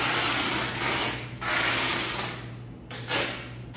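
Packing tape pulled off the roll of a hand tape dispenser in long rasping strips, each lasting about a second, and then a few short tugs near the end as it is pressed along a window frame.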